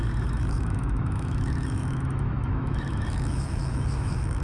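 Steady low hum of an electric trolling motor running, with an even background hiss.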